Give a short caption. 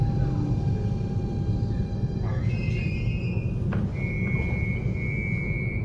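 Copenhagen S-tog Litra SA electric commuter train coming to a stop.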